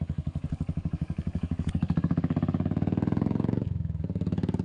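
Royal Enfield Classic 500 single-cylinder engine thumping through an aftermarket Dolphin silencer as the bike rides by, a rapid even exhaust beat with a heavy bass. It grows louder toward the middle, eases briefly about three and a half seconds in, then picks up again.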